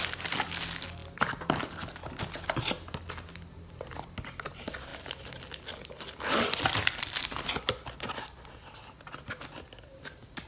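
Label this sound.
packaging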